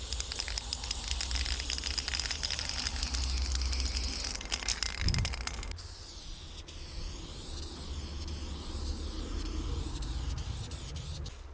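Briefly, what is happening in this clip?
Aerosol spray-paint can hissing in long bursts as lines are sprayed onto a brick wall.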